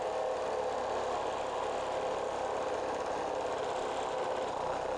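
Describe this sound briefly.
Metabo HPT CR18DAQ4 18-volt cordless one-handed reciprocating saw with a half-inch stroke, running steadily as a beefier blade saws through a wooden board.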